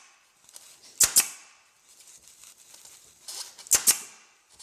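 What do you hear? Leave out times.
Upholstery stapler firing staples through folded-over jute webbing into an oak chair frame.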